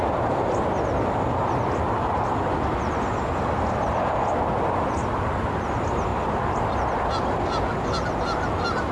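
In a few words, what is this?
highway traffic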